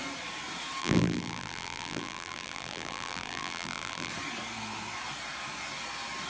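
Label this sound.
hair dryer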